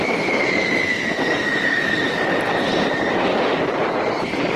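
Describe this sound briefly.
Two-seat F-16 fighter's single jet engine while taxiing.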